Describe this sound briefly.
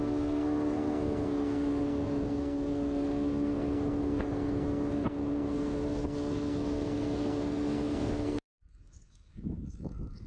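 Boat's outboard motor speeding up.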